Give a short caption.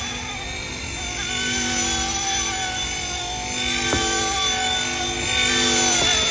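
Small RC ERA C189 MD500 scale RC helicopter flying.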